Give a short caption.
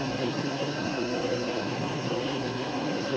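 Steady electrical hum with several fixed tones, unchanging throughout, with no shot or impact.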